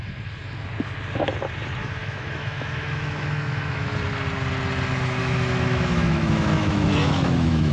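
Snowmobile engine approaching, growing steadily louder, its pitch dropping over the last few seconds as it slows and pulls up. A short knock sounds about a second in.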